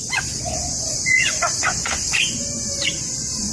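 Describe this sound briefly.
Male Javan myna singing.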